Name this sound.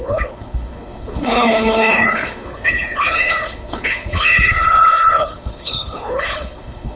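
cat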